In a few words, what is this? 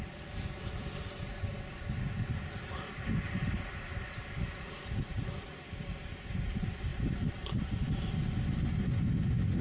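wind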